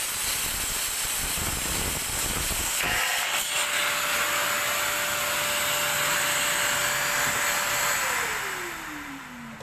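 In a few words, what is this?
circular saw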